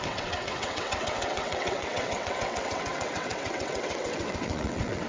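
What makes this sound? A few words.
locomotive engine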